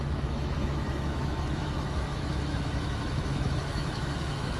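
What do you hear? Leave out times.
Caterpillar 3126 turbocharged inline-six diesel of an M1084A1 6x6 military cargo truck idling steadily.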